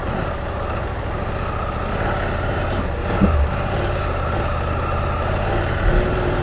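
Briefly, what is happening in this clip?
KTM 790 Adventure's parallel-twin engine running steadily, with scattered knocks and clatters.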